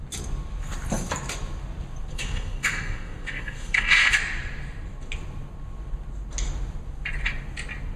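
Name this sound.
radar cart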